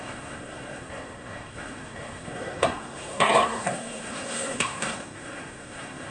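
Metal cookware clinking and clanking: a few sharp knocks, the loudest about three seconds in, leaving a short ringing tone.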